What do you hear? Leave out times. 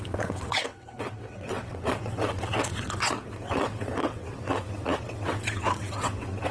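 Close-miked chewing and crunching of prawn crackers and fried flat rice noodles with green bird's-eye chilies: many sharp crunches and wet mouth sounds.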